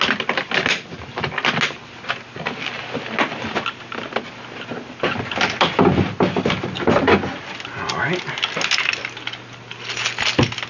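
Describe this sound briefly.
A hardshell guitar case being handled: its metal latches click shut and the case knocks as it is closed and picked up, a run of sharp clicks and knocks.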